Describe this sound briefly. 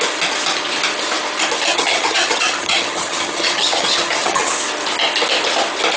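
A whisk beating eggs and icing sugar in a metal bowl, its wires clicking and scraping against the bowl in a quick, uneven patter.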